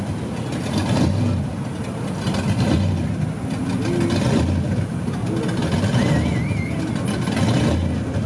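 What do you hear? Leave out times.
Classic cars cruising slowly past at a car show parade, a continuous engine rumble that swells and fades as one car after another goes by.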